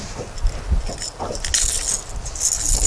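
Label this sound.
tackle box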